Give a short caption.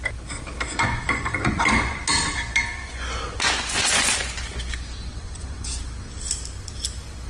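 Clicks, clinks and rubbing from hand-handling a brake-line flaring tool, a bench vise and a short copper brake line with stainless steel fittings, just after a bubble flare has been formed.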